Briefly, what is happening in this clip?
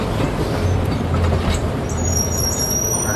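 Safari truck's engine running low and steady as the truck rolls slowly along a dirt track, heard from inside its open-sided cab.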